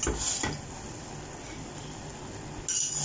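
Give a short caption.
Metal utensil clinking and scraping against a stainless steel pot while stirring and lifting boiling instant noodles, after the pot's glass lid is taken off.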